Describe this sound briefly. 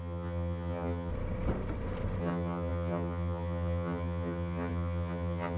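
Telehandler's diesel engine running steadily with a constant hum.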